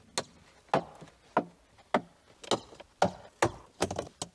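Plastic retaining clips of a car dashboard speaker grille snapping loose as the panel is pried up with a plastic trim tool: a run of about ten sharp clicks, roughly every half second and quicker near the end.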